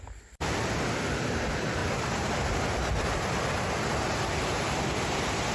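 Steady rushing of water over the rocks of a stream's small rapids, coming in suddenly just under half a second in after a brief quiet moment.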